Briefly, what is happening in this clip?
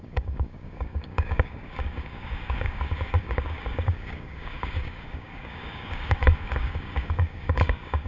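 Skis running over powder snow, with a low, uneven rumble and scattered sharp knocks.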